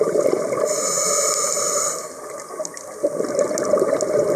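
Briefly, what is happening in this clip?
Scuba diver breathing through a regulator, heard muffled through an underwater camera housing.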